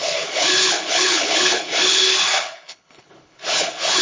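Cordless drill-driver with a small twist bit drilling pilot holes into wood for hinge mounting plates, the motor whirring in short spurts. It stops about three seconds in, then starts again for the next hole.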